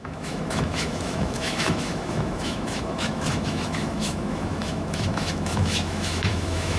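Rustling and light scratching as a cat paws at and drags a tiger mask with an elastic band across a wooden floor, with a few sharp clicks near the end. The sound cuts out briefly just under half a second in.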